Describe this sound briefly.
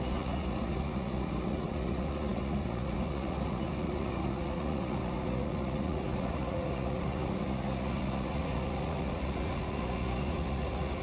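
Laverda M310 combine harvester running steadily while harvesting soybeans: a continuous drone from its engine and threshing machinery, with a steady hum.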